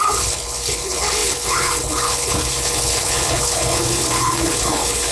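Buñuelo de viento batter frying in hot oil in a small pan: a quiet, steady sizzle, with a brief sharp knock near the start.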